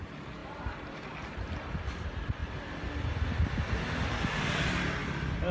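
Wind rushing over a handheld camera's microphone on a moving bicycle, over a low rumble of street traffic, with a few light knocks; the rush of noise swells about four and a half seconds in.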